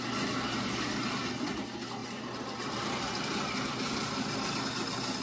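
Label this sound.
spoon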